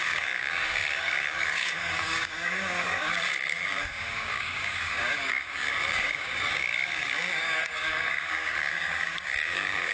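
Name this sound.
dirt bike engine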